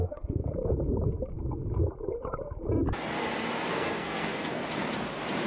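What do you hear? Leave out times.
Underwater sound through an action camera's housing.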